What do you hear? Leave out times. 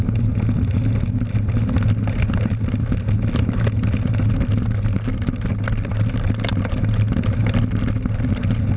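Cyclocross bike riding fast over a dirt and grass course, picked up by a GoPro mounted on the bike: a loud, steady low rumble of wind buffeting the camera microphone and the knobby tyre rolling, with scattered clicks and rattles from the bike over bumps.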